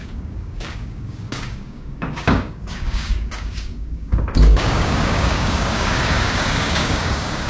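Footsteps knocking on a hard floor about twice a second, with a louder knock near the middle. A heavy thump just under four and a half seconds in, then a steady rush of breaking surf and wind.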